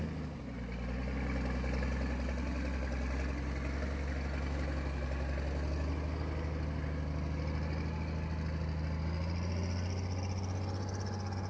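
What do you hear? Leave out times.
Engine of a homemade sugarcane-hauling truck running steadily as the loaded truck drives slowly up close and past.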